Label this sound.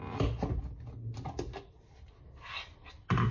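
blender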